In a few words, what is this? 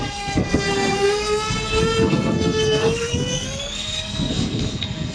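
ducted fan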